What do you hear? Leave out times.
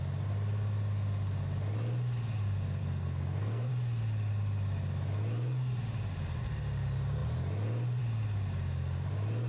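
Turbocharged six-cylinder engine of a modified John Deere 4020 pulling tractor running with a high turbo whine.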